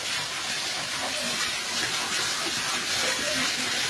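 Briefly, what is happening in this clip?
Water rushing steadily through a narrow channel under wooden planks, growing slightly louder.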